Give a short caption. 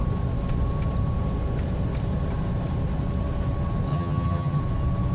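Steady engine and road noise heard inside a vehicle's cab while cruising at highway speed, deep and even, with a faint steady whine above it.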